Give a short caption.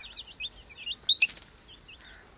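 Baby chicks peeping over and over, each peep a short falling note, with recurring runs of rapid, higher-pitched chirping.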